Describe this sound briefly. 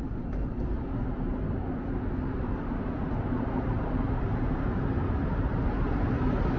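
Rubber-tyred Montreal metro train running.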